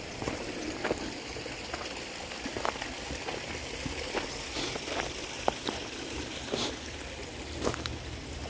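Footsteps crunching on a dry, leaf-littered dirt trail: faint irregular crackles roughly once a second over a steady outdoor hiss.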